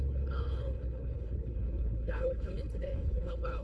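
Steady low rumble of road and engine noise inside a moving car's cabin, with a woman talking over it in short bursts.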